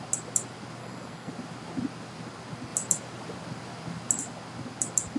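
Computer mouse clicking: four quick pairs of faint clicks spread over a few seconds, over near silence.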